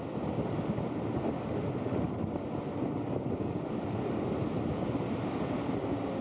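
Steady wash of small surf, with wind on the microphone.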